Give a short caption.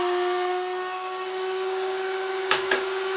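Router mounted under a router table running at a steady high pitch while it cuts a trough in a wooden strip in shallow passes.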